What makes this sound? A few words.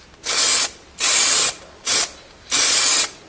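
spray can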